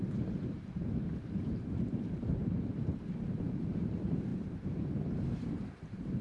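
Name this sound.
wind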